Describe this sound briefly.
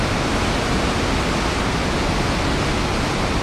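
River rapids in heavy, churning flow: loud, steady rushing whitewater.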